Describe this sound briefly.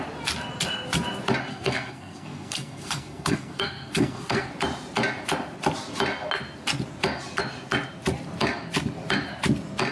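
Food being chopped or pounded in a kitchen.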